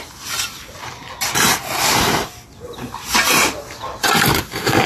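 Steel shovels scraping into and turning a heap of gravel, dry-mixing it with cement: a rasping scrape about once a second, four or five strokes.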